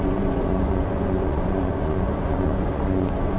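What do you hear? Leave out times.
Jeep Wrangler engine running steadily while it drives a rough dirt road, with low road rumble and a few light clicks and rattles.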